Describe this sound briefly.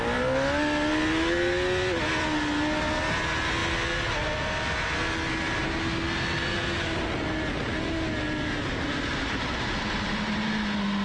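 2007 Honda CBR1000RR Fireblade's inline-four engine at track speed, pitch climbing through the gears and dropping on the brakes for corners.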